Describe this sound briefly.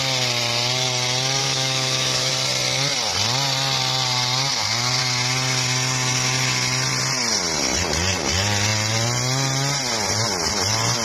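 Engine-driven saw cutting through a log.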